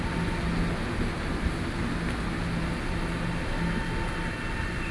Yangmei Station - walk
Slowly walk into the platform from the station hall, Sony PCM D50 + Soundman OKM II
Taoyuan County, Taiwan, 14 August, 15:53